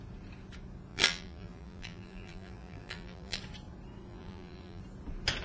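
Plastic parts of a projector lamp assembly clicking and snapping as they are pried apart by hand: one sharp snap about a second in, a few lighter clicks, and a rattling run of clicks near the end.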